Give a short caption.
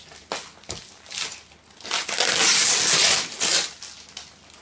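Cardboard box and its paper wrapping being pulled open by hand: several noisy bursts of rustling and tearing.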